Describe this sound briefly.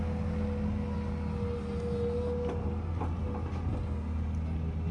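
Tata Hitachi hydraulic excavator's diesel engine running steadily as it digs and swings, tipping soil into a tractor trolley.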